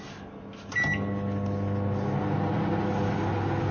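Panasonic microwave oven control panel beeping as a button is pressed. It beeps again with a click about a second in, and the oven starts, running with a steady hum.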